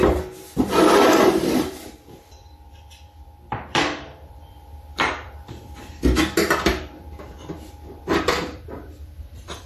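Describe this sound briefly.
Corrugated galvanized steel garden-bed panels being handled on a plywood workbench.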